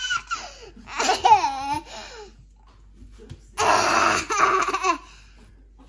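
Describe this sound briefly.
Toddler laughing and squealing in several bursts, the pitch swooping up and down.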